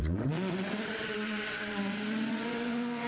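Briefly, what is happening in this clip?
Peugeot 208 rally car's engine revving hard as the car pulls out of a roadside ditch.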